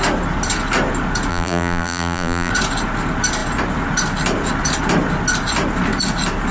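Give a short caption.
Semi-trailer landing legs being wound up by their hand crank: irregular clicks and clanks from the crank gearing over a steady vehicle hum.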